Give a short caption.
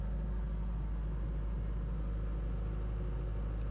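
Engine-driven air compressor of a mobile sandblasting rig running with a steady low drone.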